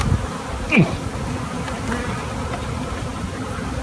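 Honeybees buzzing steadily around an open hive full of bees on the frames.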